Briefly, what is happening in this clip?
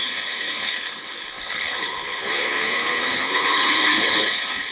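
1955 Maico two-stroke single-cylinder motocross engine being ridden hard, its pitch repeatedly climbing as it revs out and dropping on each shift or throttle-off.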